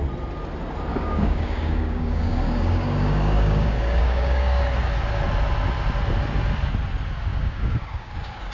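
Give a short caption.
New Way Mamba rear-loading garbage truck's engine, heard from the hopper.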